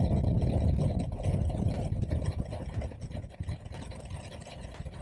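Low rumble of wind buffeting the camera microphone, together with road noise from a bicycle rolling on pavement. It grows steadily quieter over the second half.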